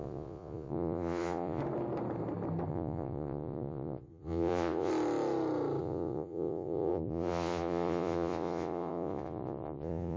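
Shelby GT500's supercharged 5.8-litre V8 revved from idle outside the car, in short back-to-back clips of its exhaust: factory system first, then aftermarket stainless-steel headers and exhausts with X-pipe and H-pipe. Three rising revs, the loudest in the middle, with a brief drop in level about halfway where one clip cuts to the next.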